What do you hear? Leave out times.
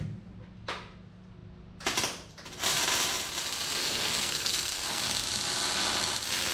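MIG welding arc.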